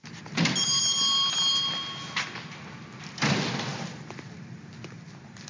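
A door opening with a ringing, bell-like tone that lasts about a second and a half, a click, then a heavier thud about three seconds in, heard in a large, echoing room.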